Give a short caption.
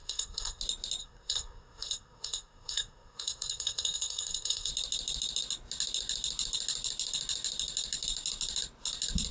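Computer mouse clicking rapidly, many sharp light clicks in quick runs with short pauses between.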